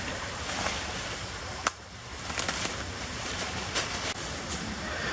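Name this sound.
outdoor ambience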